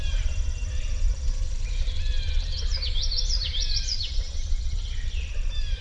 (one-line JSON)
{"title": "Washington, NJ, USA - penn swamp dawn", "date": "2007-04-15 05:00:00", "description": "I've spent many an hour beside this swamp recording dawn choruses; this is located deep in the heart of the pine barrens. A barred owl hoots and calls (\"who cooks for you>?) in this five minute excerpt of an hour-long recording.", "latitude": "39.69", "longitude": "-74.63", "altitude": "16", "timezone": "GMT+1"}